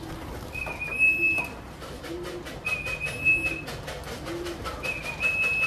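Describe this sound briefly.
Racing pigeons cooing at the loft.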